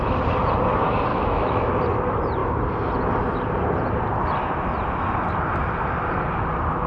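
Steady outdoor background rumble on open water, with faint short bird chirps scattered through it.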